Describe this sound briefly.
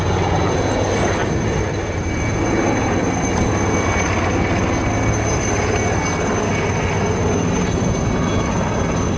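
Firefighting helicopter flying nearby: a steady, loud rotor and engine noise with no letup.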